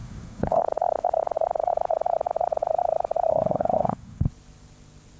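Videotape playback noise at the end of a recording: a click, then a harsh buzz lasting about three and a half seconds that cuts off suddenly, followed by a second click, over faint tape hiss.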